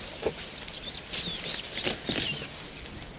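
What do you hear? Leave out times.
Elephants pulling up and tearing grass with their trunks: rustling and crackling stalks.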